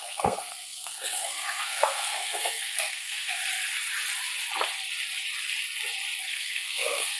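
Diced raw potatoes sizzling in hot oil and spice masala in a kadai, with a steady hiss. A steel spoon knocks and scrapes against the pan as they are stirred, with a strong knock about half a second in.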